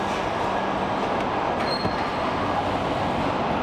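Steady industrial din of a car assembly line, machinery running without a clear rhythm. A brief faint high tone sounds about halfway through.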